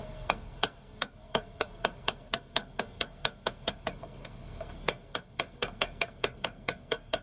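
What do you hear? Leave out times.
Hammer striking a steel drift rod to tap a new ball bearing into the front wheel hub of a Bajaj RE three-wheeler.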